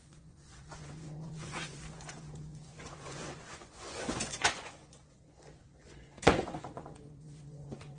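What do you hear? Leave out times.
Cardboard box and its packing being opened and handled: scattered rustles and knocks.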